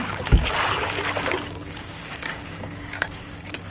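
A boat engine hums steadily while water sloshes and splashes at the hull around a large halibut held alongside on a gaff. There is one heavy thump about half a second in, followed by about a second of splashing.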